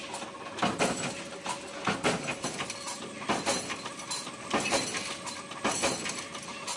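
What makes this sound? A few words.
cutting machine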